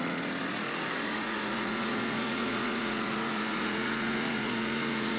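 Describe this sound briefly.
A cruiser motorcycle's engine is held at high revs during a burnout, its rear tyre spinning on the platform. The engine note is steady and wavers a little in pitch over a constant hiss of tyre spin.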